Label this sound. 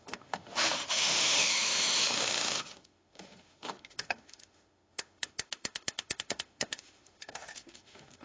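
power tool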